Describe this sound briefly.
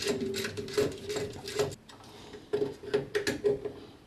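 Small screwdriver tightening a terminal screw on a DIN-rail fuse holder. It makes sharp, irregular clicks and scrapes in quick runs with short pauses between them.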